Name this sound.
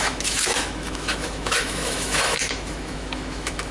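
plastic packaging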